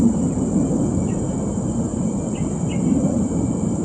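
Low rumbling background noise. Over it, a few short bird chirps come from behind the bushes: once about a second in and twice just before three seconds. A faint steady high insect drone runs underneath.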